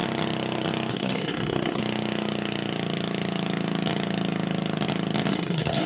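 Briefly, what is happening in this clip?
Pulling garden tractor's engine running at a fairly steady speed, growing steadily louder as the tractor comes up close.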